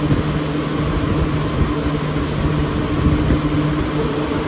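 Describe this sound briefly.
Alstom NS-93 rubber-tyred metro train running between stations, heard from inside the car: a steady hum of several tones from the traction motors over continuous rolling noise.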